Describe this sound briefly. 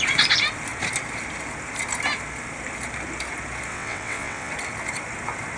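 Small caged finches.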